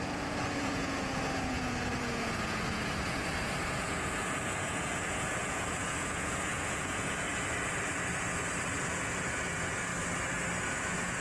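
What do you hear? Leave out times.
A John Deere tractor pulling a Double L potato harvester through the field, running steadily: engine noise mixed with the clatter of the harvester working through the soil.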